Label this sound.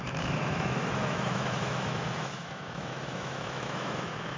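tractor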